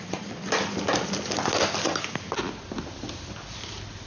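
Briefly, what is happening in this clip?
Knife blade slitting the seal along the lid of a cardboard binocular box, heard as a run of small scrapes and ticks.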